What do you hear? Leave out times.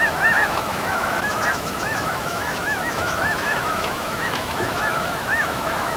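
A huge flock of snow geese calling in flight: a dense, continuous chorus of countless overlapping honks.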